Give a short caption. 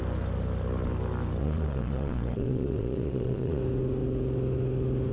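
A Mooney M20K's turbocharged Continental TSIO-360 engine and propeller running at takeoff power through the takeoff roll and climb-out, heard from outside the cabin near the propeller. It is a loud, steady drone with a strong low hum.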